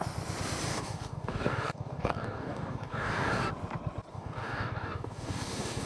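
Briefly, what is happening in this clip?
Motorcycle engine running with a rapid, steady low pulse while riding, with gusts of wind noise on the microphone coming and going.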